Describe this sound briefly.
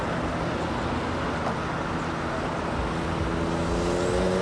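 Iveco Strator tractor unit's diesel engine pulling away and accelerating, its pitch stepping up and down through gear changes.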